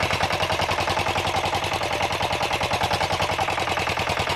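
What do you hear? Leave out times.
Lombardini LDA 820 single-cylinder diesel engine of a Goldoni tractor running steadily, its firing strokes coming as a rapid, even knocking pulse.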